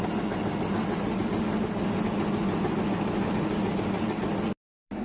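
Bulk feed truck's engine-driven conveying system running steadily as feed is drawn from the silo outlet through the intake pipe: a constant low machine hum with a rushing noise over it. It cuts out briefly near the end.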